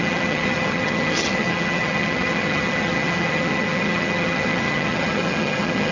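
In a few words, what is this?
hum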